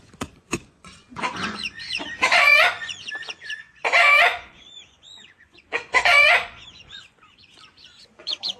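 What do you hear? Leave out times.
Free-range chickens clucking in a yard.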